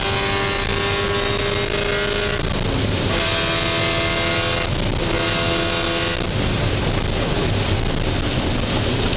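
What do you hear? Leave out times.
Spec Miata race car's four-cylinder engine heard from inside the cabin, pulling hard with its pitch climbing slowly.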